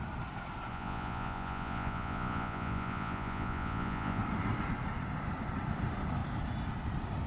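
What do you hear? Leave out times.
A steam-hauled passenger train, behind Bulleid Pacific 34067 Tangmere, rolling past.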